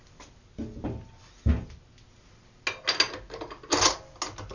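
Metal tools being handled at a milling machine: two dull knocks in the first two seconds, then a quick cluster of sharp metallic clinks and clatter about three to four seconds in.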